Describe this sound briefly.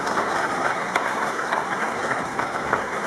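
Audience applauding.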